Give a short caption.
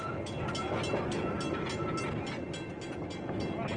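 Small tourist train running, heard from an open passenger car: a steady rumble of the wheels and cars.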